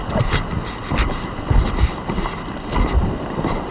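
Wind buffeting the camera microphone in an uneven low rumble over a steady hiss, with a few short knocks scattered through.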